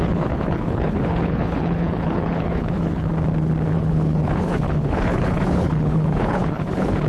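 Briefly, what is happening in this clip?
DJI F450 quadcopter's four motors and propellers humming steadily, picked up by the camera on board, with a slight wavering in pitch as the motors adjust. Gusty wind buffets the microphone.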